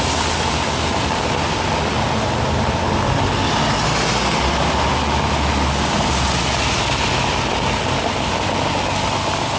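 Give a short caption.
Heavy rain falling steadily.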